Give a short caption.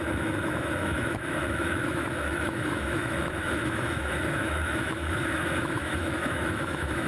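Skateboard wheels rolling fast on asphalt, a loud, steady rumble.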